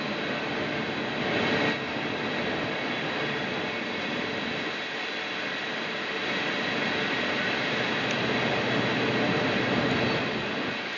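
Union Pacific covered hopper unit train rolling across a high steel viaduct: a steady noise of steel wheels on rail with small swells.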